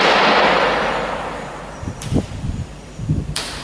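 A sudden swishing noise that fades away over about two seconds, followed by a few soft low thumps.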